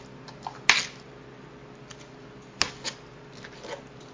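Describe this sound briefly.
Kitchen knife chopping raw shrimp on a plastic cutting board.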